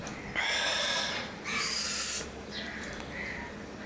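Two loud, breathy mouth noises from a man eating by hand, each about a second long and close together.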